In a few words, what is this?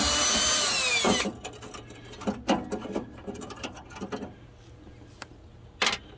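cordless drill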